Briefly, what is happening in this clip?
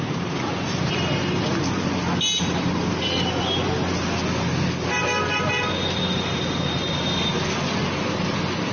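Busy roadside traffic sound with engines running, voices in the background and vehicle horns honking.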